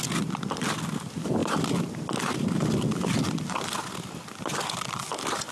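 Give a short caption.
Ice skate blades on rough, scratched natural lake ice: a series of scraping push-off strokes and gliding hisses, a stroke with each stride, uneven in rhythm.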